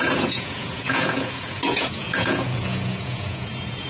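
Steel slotted spoon clinking and scraping on a ceramic plate as fried bondas are tipped onto it: a few short, separate knocks over the first couple of seconds, then near quiet.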